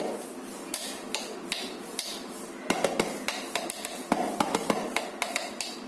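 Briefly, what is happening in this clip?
Homemade drum of PVC pipe with a sticky-tape drumhead, struck with a stick.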